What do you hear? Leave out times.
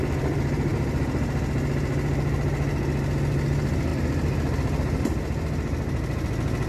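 Go-kart engine being driven around a track, its pitch rising and falling as it revs up and backs off.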